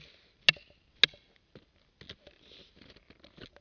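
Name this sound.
ski gear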